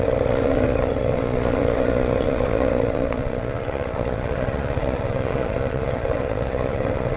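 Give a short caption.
BMW G310 GS single-cylinder motorcycle engine running steadily while riding a rough, muddy dirt track, with low rumble from the ride.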